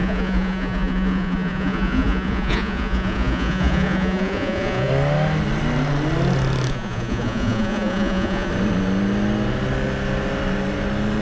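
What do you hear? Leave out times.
Sport motorcycle engine running steadily while riding, with wind rushing over the bike-mounted microphone.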